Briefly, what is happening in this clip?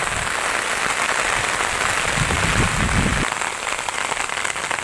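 Steady heavy rain falling on paddy fields and vegetation, an even hiss.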